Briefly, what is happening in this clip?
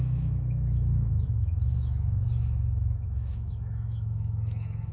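A steady low mechanical rumble throughout, with a few faint clicks and soft handling sounds from hands pulling apart a cooked chicken.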